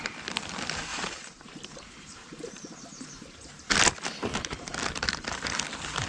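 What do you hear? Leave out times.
Plastic zip-lock bag crinkling as it is handled and food is spooned out of it.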